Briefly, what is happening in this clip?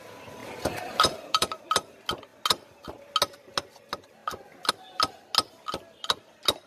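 A stone pestle pounding green banana mash in a stone mortar.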